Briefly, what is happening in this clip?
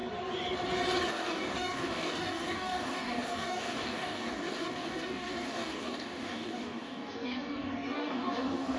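A field of IndyCars' twin-turbo V6 engines running at racing speed on an oval. It is a continuous, loud drone in which the pitch falls again and again as car after car passes by.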